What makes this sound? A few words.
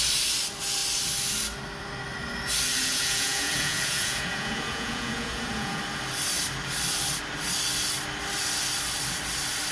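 CNC router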